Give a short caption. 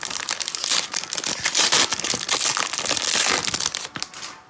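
Foil wrapper of a trading-card pack being torn open and crinkled by hand.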